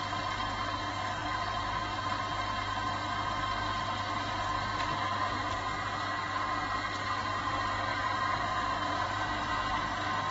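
AEG Lavamat Protex washing machine running a cold jeans wash: a steady motor hum with a constant higher whine over it, which came on suddenly just before.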